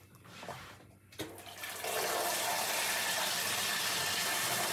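Kitchen tap running water, coming on about one and a half seconds in and running steadily.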